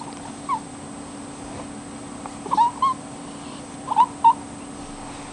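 Domestic cat giving a few short, high chirping mews: one about half a second in, then two quick pairs around the middle.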